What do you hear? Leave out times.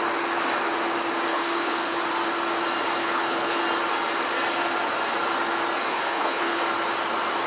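Portland Streetcar tram passing close on its rails.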